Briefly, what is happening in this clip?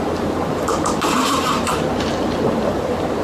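A man drinking a michelada from a tall glass: faint swallowing sounds and small clicks.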